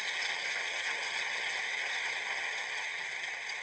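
Steady, even hiss of room noise, with no voices and no distinct events.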